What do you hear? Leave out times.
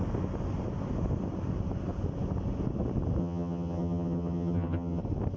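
Heavy wind buffeting on the microphone over the steady road and engine noise of a moving motorcycle.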